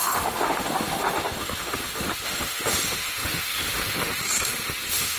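A few light metal clicks and clinks as a bicycle clamp lever is handled and fitted onto its bolt on the frame, over a steady low rumble of workshop background noise.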